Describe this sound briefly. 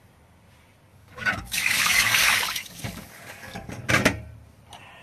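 Kitchen tap running into a sink in long stretches, stopping and starting several times, with a quieter middle stretch of hands working raw chicken wings in a glass bowl: scattered clicks and rubbing.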